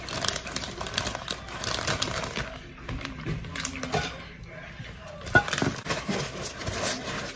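Plastic bag of dry noodles rustling and crinkling as it is handled, with scattered light clicks and one sharper knock about five and a half seconds in.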